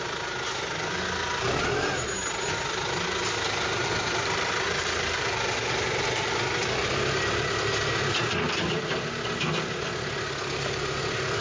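New Holland T5050 tractor's four-cylinder diesel engine running steadily while the front loader bucket is worked. The engine note rises briefly about one and a half seconds in, and a few sharp metallic knocks come near the middle.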